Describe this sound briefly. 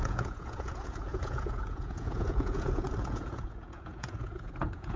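A flock of pigeons flapping their wings as they take off and land, with cooing, over a low rumble.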